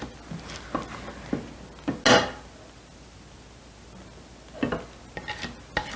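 A ladle scraping and knocking in a stainless-steel saucepan while thick béchamel sauce is spooned out into a glass baking dish. One sharp, loud clink comes about two seconds in, and a run of lighter knocks near the end.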